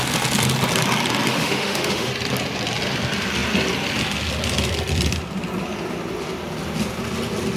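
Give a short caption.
HO-scale model train running on the layout's track.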